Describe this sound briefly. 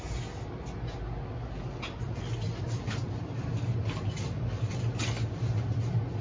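Steady low hum of a newly installed Day & Night 95% high-efficiency gas furnace running in heating mode, its burner and blower on. Scattered light clicks sound over it.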